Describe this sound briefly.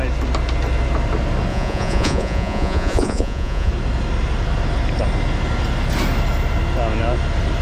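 Steel tie-down chains rattling and clanking as they are dragged out of a storage box and laid across a wooden deck, with a ratchet load binder handled among them. A few sharper metal clanks stand out, and a steady low engine drone runs underneath.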